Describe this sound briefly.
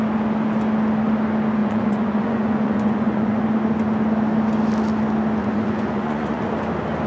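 Steady hum of a running vehicle engine and traffic noise.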